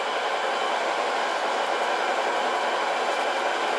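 Metal lathe running in low (back) gear on a thread-cutting pass: a steady, even mechanical whirr with gear whine from the headstock and feed gearing.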